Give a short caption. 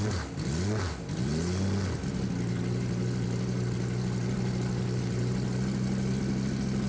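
Chrysler Viper GTS-R race car's V10 engine idling with a few short throttle blips.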